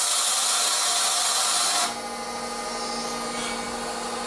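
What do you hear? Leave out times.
Nomura NN-32YB2 CNC turning centre machining a brass bar: a steady whine of several held tones that shift pitch a few times.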